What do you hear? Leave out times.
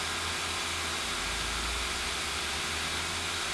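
Built-in blower fan of an inflatable Halloween decoration running steadily, an even hiss with a faint low hum.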